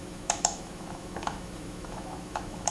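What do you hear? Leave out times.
Computer mouse clicks, single and in quick pairs like double-clicks, about ten spread irregularly through, over a faint steady hum.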